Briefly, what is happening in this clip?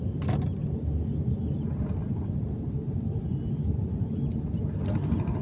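Steady low rumble, like a motor running.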